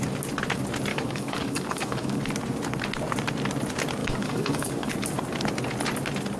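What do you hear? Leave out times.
Wood logs burning in a fireplace, crackling with irregular sharp pops and snaps over a soft steady hiss.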